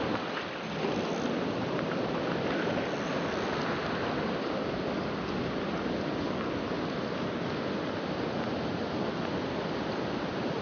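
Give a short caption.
Steady rushing noise of a river's current, with rain falling on the water's surface.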